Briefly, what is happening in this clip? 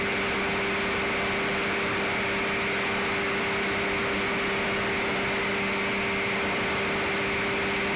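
Infinity Commander powered parachute's engine and propeller running steadily in cruise flight, a constant loud drone heard close up with a rushing hiss.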